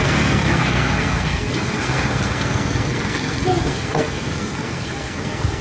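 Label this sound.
engine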